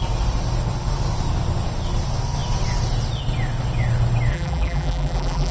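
Outdoor ambience: a low steady rumble, with a bird giving a quick run of short falling chirps about one and a half to three and a half seconds in.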